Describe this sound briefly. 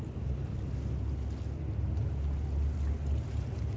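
Wind rumbling on the microphone over open water.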